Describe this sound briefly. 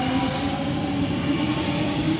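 Sydney Trains Waratah electric multiple unit running past at close range: wheels rumbling on the rails under a traction-motor whine that rises slowly in pitch.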